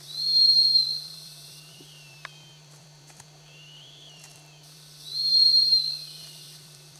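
White hawk calling: two long, high, hissy whistled screams of about a second each, four to five seconds apart, with fainter lower calls between them. A steady low hum from the recording runs underneath.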